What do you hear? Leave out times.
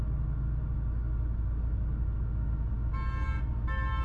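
Fully loaded Shacman X3000 heavy truck's engine running steadily, heard from inside the cab while driving.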